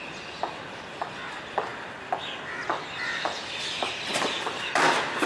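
Footsteps at a steady walking pace, about two a second, over outdoor background noise, with one louder knock near the end.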